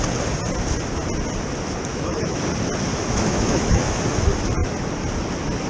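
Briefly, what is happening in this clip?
Whitewater rapids rushing steadily around a kayak, heard close up from the boat.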